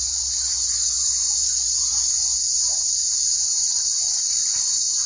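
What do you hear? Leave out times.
Steady, high-pitched chorus of insects in late-summer woods, growing slowly louder, over a faint low rumble.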